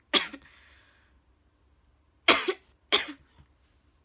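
A woman coughing three times: once about a third of a second in, then twice in quick succession near the end.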